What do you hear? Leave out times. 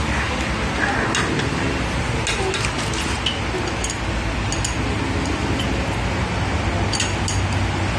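A few scattered small clicks and metal clinks as a wire mesh bicycle basket and its mounting clips are handled against the steel rear rack, over steady background noise.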